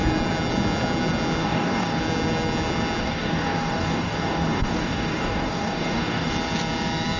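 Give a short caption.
A 5-inch FPV quadcopter's motors and propellers in flight: a steady hum with a thin high whine over a noisy rush.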